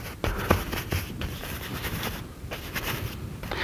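Brush scrubbing oil paint onto a stretched canvas in short strokes: a soft, scratchy rustle with irregular small ticks.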